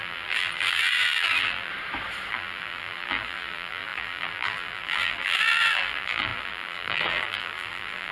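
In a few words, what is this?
drill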